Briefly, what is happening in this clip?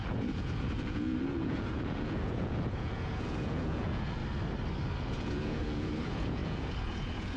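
Husqvarna TE 250i two-stroke enduro motorcycle engine running under throttle as the bike is ridden over rough trail, its pitch rising and falling repeatedly as the rider opens and closes the throttle.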